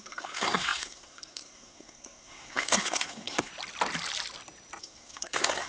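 Wooden rowboat being rowed: three oar strokes, each a splash of water, about two and a half seconds apart, with small knocks between them.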